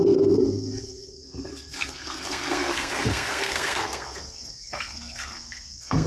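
Water poured and splashing into steel vessels from a plastic jug, over a steady high chirring of insects. A loud ringing clang comes at the start.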